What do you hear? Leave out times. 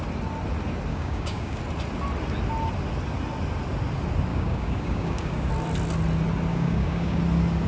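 Street traffic at an intersection.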